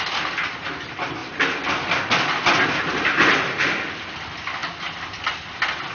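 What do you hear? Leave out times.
Coal washing plant running: an irregular clatter and rattle of coal tumbling down a steel chute and off conveyors onto a stockpile, over a steady machinery din.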